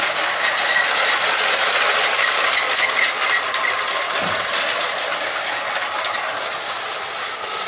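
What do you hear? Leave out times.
Vintage Lego electric train running on plastic track: a steady whirr of its small motor and gears with a light rattle of wheels on the rails. It swells and fades as the train circles nearer to and farther from the microphone.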